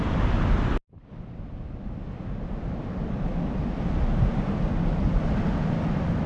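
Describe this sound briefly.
Ocean surf washing onto a sandy beach, mixed with wind rumbling on the microphone.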